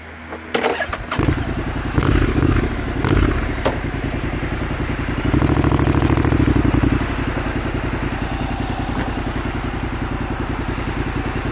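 Honda NC750X parallel-twin motorcycle engine running, with a few sharp knocks in the first few seconds. About five and a half seconds in it revs up louder for a second and a half as the bike pulls away, then settles to steady running.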